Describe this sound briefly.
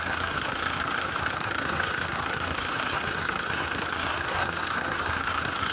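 Kubota M6040 tractor's diesel engine idling steadily.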